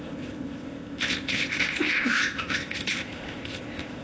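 Thin plastic shopping bag rustling and crinkling in hands for about two seconds, with a short vocal sound in the middle.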